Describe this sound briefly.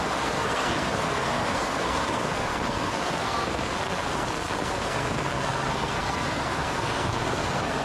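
Heavy rain pouring onto a street, a steady hiss of water on pavement and roofs.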